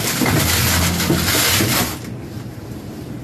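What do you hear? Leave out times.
Plastic packaging crinkling and rustling as items are taken out of a styrofoam packing box, with a few sharp knocks of handling.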